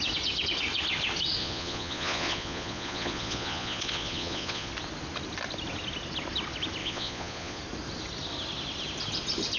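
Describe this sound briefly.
Small wood campfire of dry sticks crackling with scattered sharp pops.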